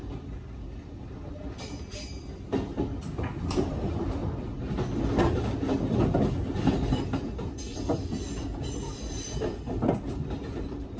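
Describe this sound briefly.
Cabin noise inside a running JR 381 series limited express electric train: a steady low rumble with irregular sharp clacks of the wheels over rail joints.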